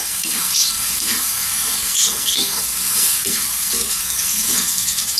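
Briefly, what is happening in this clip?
Marinated pork and tomato sizzling in a hot wok while a spatula stirs it, knocking and scraping against the pan many times at an uneven pace over the steady frying hiss.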